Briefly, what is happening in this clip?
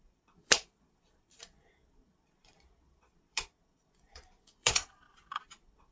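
Scissors snipping plastic kit parts off a sprue.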